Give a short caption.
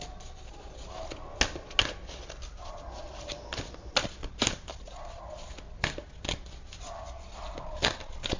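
Tarot cards being handled: shuffled and laid down, giving irregular sharp snaps and taps.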